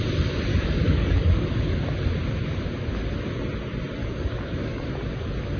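Steady heavy rain, with wind rumbling on the microphone.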